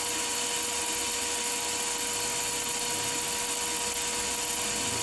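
Steady hum of a milling machine, its spindle running a wobble pin, with a constant whine and a low rumble that strengthens slightly near the end.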